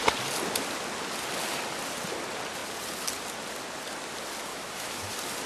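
Fast-flowing stream water rushing past a grassy bank, a steady even wash, with a few faint clicks in the first second.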